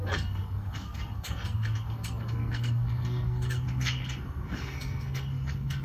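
Trampoline springs and frame clicking and creaking irregularly as a person bounds and lands on all fours on the mat, over a low steady hum.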